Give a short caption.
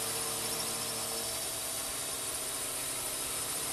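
Multirotor drone's electric motors and propellers whining steadily in flight, a high, even hum with a hiss on top that holds the same pitch throughout.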